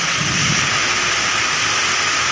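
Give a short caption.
Heavy rain falling steadily on pavement, grass and puddles, a dense constant hiss.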